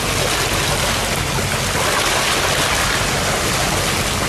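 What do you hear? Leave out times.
Steady low hum of a boat engine under a rushing wash of water and wind.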